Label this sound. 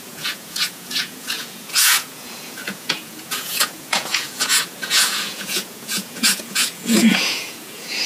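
cardboard rubbing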